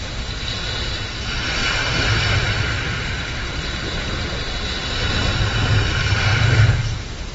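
Small waves on a calm sea breaking and washing up the beach: a hiss of surf that swells over several seconds with a low rumble, loudest about six and a half seconds in, then falls away quickly.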